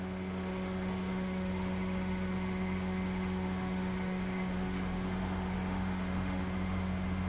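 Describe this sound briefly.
Bobcat S650 skid-steer loader's diesel engine running steadily, heard from in or at the cab.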